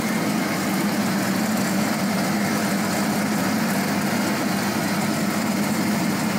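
Steady low hum of running aquarium equipment, such as pumps, heard close to the tank. A faint thin high whine joins it near the end.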